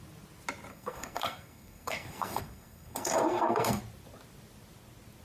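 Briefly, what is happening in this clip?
A Nespresso capsule machine being loaded by hand: light plastic clicks as a capsule is picked up and handled.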